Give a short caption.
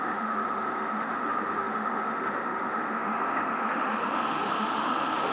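Steady background noise of a night-time phone recording beside a stopped SUV, plausibly its engine idling.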